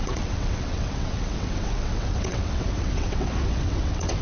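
Computer mouse button clicking three times, each click a quick press and release, spaced about two seconds apart over a faint low hum. Each click trims away a segment of a sketch curve in the CAD program.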